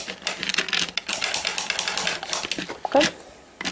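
Plastic Lego bricks and Technic parts clicking and rattling against each other as they are handled, a quick run of many small clicks for about three seconds.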